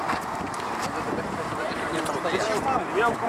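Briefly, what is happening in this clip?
Steady roar of a low-flying Antonov An-124 Ruslan's four Progress D-18T turbofan engines, under people talking, with scattered light knocks.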